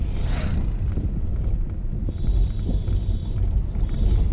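Steady low rumble of a moving vehicle heard from on board, with road and wind noise. A brief rushing whoosh comes about half a second in, and a faint thin high tone sounds for about a second near the middle.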